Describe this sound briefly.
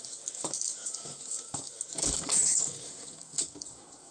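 A back door being opened: jangling and light clicks from the latch and handle.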